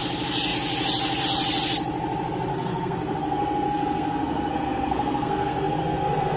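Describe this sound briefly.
Air-fed paint spray gun hissing in two long passes.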